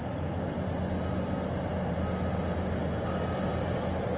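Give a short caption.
Case TR340 compact track loader's diesel engine running steadily with its rotary brush cutter spinning through brush.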